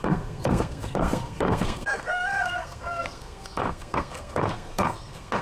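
Cleavers chopping raw chicken on wooden chopping blocks: repeated sharp knocks at an uneven pace. In the middle a rooster crows once, for about a second.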